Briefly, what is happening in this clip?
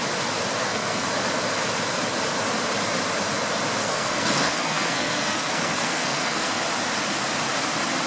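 Steady rush of a small waterfall, a stream pouring over rock ledges into white water.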